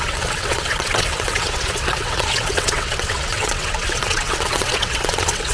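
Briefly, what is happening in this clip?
Steady rush of creek water with rain falling.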